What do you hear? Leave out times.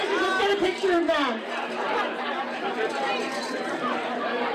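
Crowd chatter: many voices talking over one another in a large hall.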